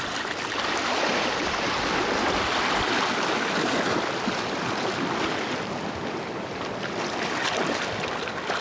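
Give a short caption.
Sea water washing steadily against shore rocks.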